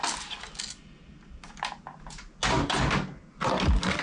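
Hard plastic toy guns clacking and knocking against one another as they are handled and set down in a box full of plastic toys: a run of separate clicks and knocks, with a denser cluster about two and a half seconds in.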